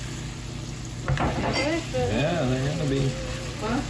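Yellow squash slices sizzling as they fry in melted butter in a pan, stirred and turned with a utensil. A sharp clack of the utensil against the pan comes about a second in.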